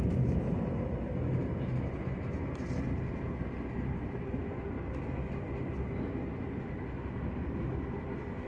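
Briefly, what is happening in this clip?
Boat engine running steadily under a wash of wind and water noise.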